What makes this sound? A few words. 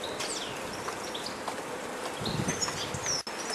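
goldfinch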